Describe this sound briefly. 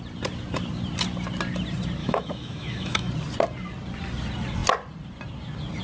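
Large kitchen knife chopping a green pumpkin on a round wooden chopping board: four sharp knocks of the blade striking the board at uneven intervals, with fainter taps of the blade between them.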